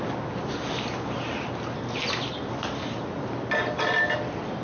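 Water from a watering can pouring and splashing on a ground concrete countertop. A hand wipes across the wet surface, with a few short clinks and rubs, the loudest near the end.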